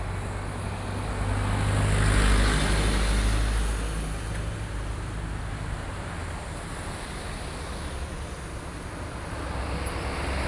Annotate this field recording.
Traveling by train, Standing beside the railway track, Traffic Sound, Sony PCM D50+ Soundman OKM II